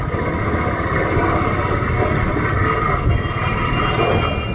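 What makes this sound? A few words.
motorcycle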